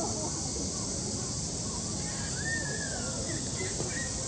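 Outdoor ambience: a steady high-pitched hiss with faint scattered calls or distant voices, one of them a rising-then-falling whistle-like glide about halfway through.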